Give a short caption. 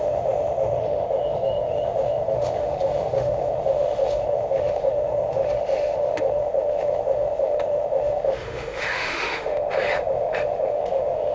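Huina RC excavator's electric motors and gearboxes whining steadily as the arm and bucket work.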